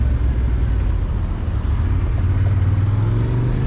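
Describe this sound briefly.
Yamaha Ténéré 700's parallel-twin engine with an Akrapovic exhaust, running under way with a steady low hum over wind and road noise.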